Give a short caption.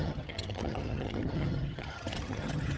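Mountain bike ridden over a rough dirt trail: continuous tyre and ride noise, with many short knocks and rattles as the bike hits bumps.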